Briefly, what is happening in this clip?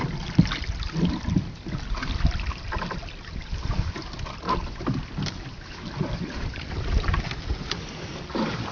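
Irregular knocks and scrapes of a wooden boat and the wooden frame of a large round lift net being handled against it, with the net rustling.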